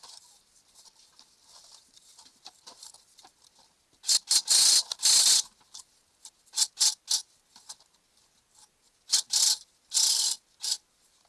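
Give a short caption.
Metal rattling and scraping from handling drain-cleaning gear: a flexshaft cable with a wire-brush head being worked in around the sink drain pipes.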